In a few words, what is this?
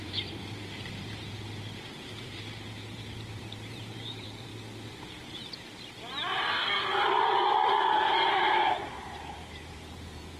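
wild animals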